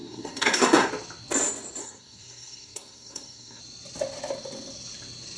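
Metallic clatter and clinking of .45 ACP brass and bullets being handled and worked through a Dillon RL 550B progressive reloading press. The loudest clatter comes about a second in, with lighter clicks after it.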